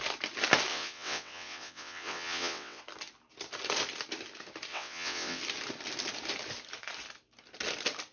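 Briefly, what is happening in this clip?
Crinkling and rustling of a clear plastic bag and the strips of small plastic packets of diamond painting drills as they are handled and pulled out. The crackle is irregular, with a few brief pauses.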